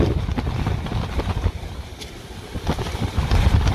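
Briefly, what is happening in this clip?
Hurricane eyewall winds gusting against a car, with a deep rumble of wind on the microphone and rain and small debris rattling against the body in quick sharp hits.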